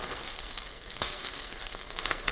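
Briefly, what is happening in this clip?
Stick (SMAW) welding arc crackling steadily while an overhead cap pass is run on a steel test plate.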